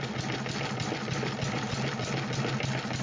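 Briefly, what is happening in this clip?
Model hit-and-miss gas engine running steadily with a fast mechanical rattle as it belt-drives a 12 V DC motor used as a generator.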